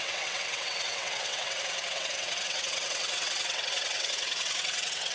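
Antonov An-2 biplane's nine-cylinder radial engine running on the ground. It makes a loud, steady sound with a fast, even beat of firing strokes under a wash of propeller noise.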